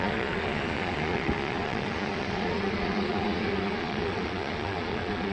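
Industrial agitator with three-bladed wide-blade axial-flow turbine impellers running in air on a no-load trial: a steady hum with one constant low tone over an even rush of noise. One sharp click a little under one and a half seconds in.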